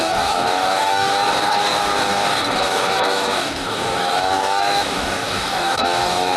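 Dirt-bike engine running while riding along a road, its pitch dipping and climbing again a few times as the throttle changes. A faint steady high whine sits under it.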